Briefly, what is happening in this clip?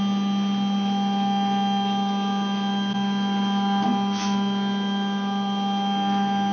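Stepper motor driving a camera slider's linear actuator.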